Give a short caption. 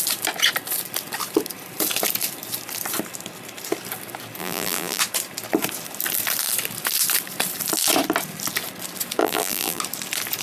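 Taped plastic parcel wrapping being torn open and crumpled by hand: irregular ripping and crinkling, with sharp crackles scattered all the way through.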